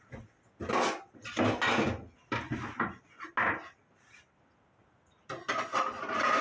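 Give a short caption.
Kitchen clatter: a glass baking dish and other dishes being handled and set down, with scattered clinks and knocks.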